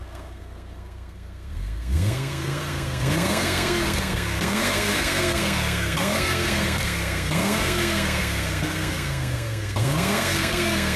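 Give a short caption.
Seat Toledo's stock 2.3-litre VR5 (AGZ) five-cylinder engine heard at the exhaust. It idles steadily.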